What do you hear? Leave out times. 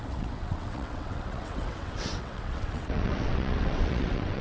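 Wind rumble and road noise from riding a bicycle, picked up by a helmet-mounted action camera's microphone.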